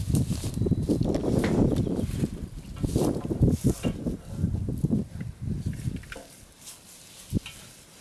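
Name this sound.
log handling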